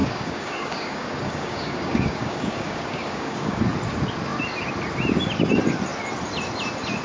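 Birds chirping in short, quick whistled notes, with gusts of wind buffeting the microphone; the strongest gust comes a little past halfway.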